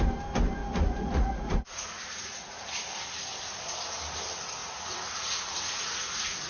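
A treadmill running, a steady motor whine under footfalls pounding the belt about three times a second. About one and a half seconds in it gives way to a shower spraying steadily, which cuts off near the end.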